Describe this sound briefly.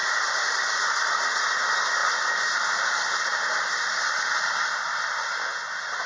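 A Boeing 737-800's CFM56-7B turbofan engines run up to takeoff thrust on the takeoff roll.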